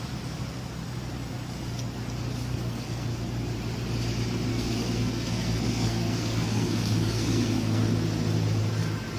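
A motor engine running with a steady low hum, growing louder through the middle and dropping away about eight and a half seconds in.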